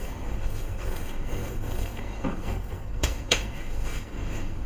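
Hands kneading and pressing soft dough on a wooden chopping board: quiet handling sounds with a few sharp slapping clicks, the loudest two a little past three seconds in and one more near the end.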